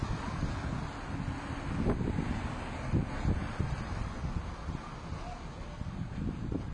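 Wind buffeting the camera's microphone, an irregular low rumble with louder gusts about two and three seconds in, over a steady hiss of outdoor street noise.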